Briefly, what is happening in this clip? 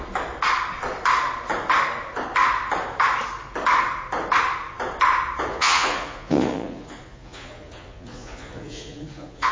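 Table tennis rallies.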